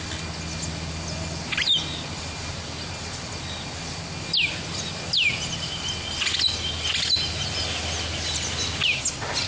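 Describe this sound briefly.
Brown-and-yellow marshbirds calling.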